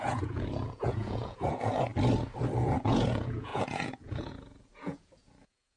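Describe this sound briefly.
Tiger roaring loudly in long, drawn-out stretches broken by short pauses.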